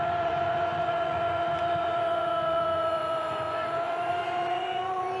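Football commentator's drawn-out 'gooool' goal call: one shouted note held for about six seconds, falling off at the end.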